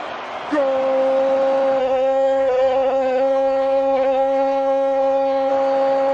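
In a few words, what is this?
commentator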